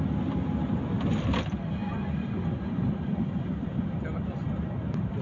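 Steady low rumble of a moving vehicle's engine and tyres on an unpaved dirt road, heard from on board.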